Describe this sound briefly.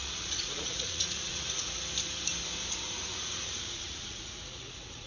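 Steady low workshop hum, with a few light clicks and taps as aluminium air-conditioning pipe and a tape measure are handled.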